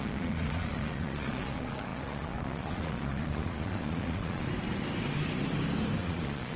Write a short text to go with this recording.
Urban soundscape in the morning of the pontevedra neighborhood in the city of Bogota, where you can hear the sound of the wind and traffic, where you can hear the sounds of cars and motorcycles. You can also hear the sound of street vendors and some voices of passersby.